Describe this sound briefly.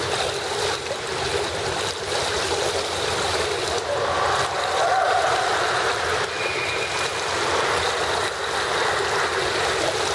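Indoor swimming pool ambience: a steady wash of water lapping and trickling at the pool edge and into the overflow gutter, echoing in a tiled hall.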